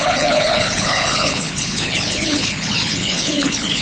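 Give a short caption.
Small birds chirping repeatedly, with chickens calling now and then.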